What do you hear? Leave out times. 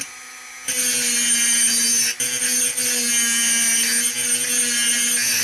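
Pencil grinder running in four bursts with short pauses, a steady whine under a loud high hiss, as the bit grinds aluminium inside a chainsaw cylinder's port while it is being ported.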